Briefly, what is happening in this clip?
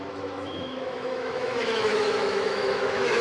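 Racing motorcycle engine drone in a pit lane, with two short, loud bursts of a pneumatic wheel gun during a wheel change.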